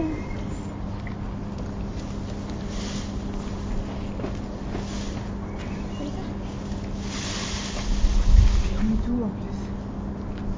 Peacock in Vojanovy sady
Sound of the peacock wings, scratching the ground at upper terrace of Vojanovy sady. In the back of the garden there is a fountain, desolated stage and a few peacocks nesting in the vines.
Prague, Czech Republic, 1 April